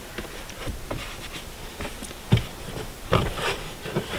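Irregular light knocks, taps and rustling of hands cleaning inside a car cabin, with a firmer thud about two seconds in.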